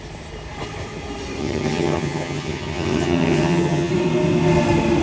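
Sydney Trains Waratah B-set double-deck electric train coming past close by, growing louder over the first few seconds. It carries a steady whine of several tones over wheel and rail noise.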